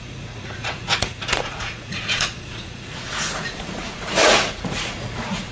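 Light knocks and clatters from a kitten playing among videotape boxes on a wooden floor, with one louder, short rushing noise about two-thirds of the way through, over a steady low hum.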